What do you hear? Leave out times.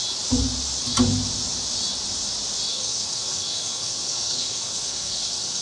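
Steady chorus of crickets chirping, with a few sharp clicks.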